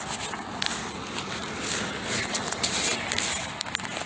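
Tandem bicycle being walked by hand, with footsteps and scattered small clicks and rattles from the bike. One sharp click comes just before the end.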